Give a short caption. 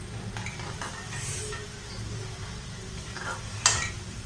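Gulab jamun deep-frying in hot oil in a metal kadai: a steady low sizzle, with a steel spoon clinking against the pan as the balls are turned.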